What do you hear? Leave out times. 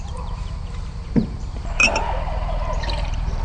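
Liquid pouring and dripping.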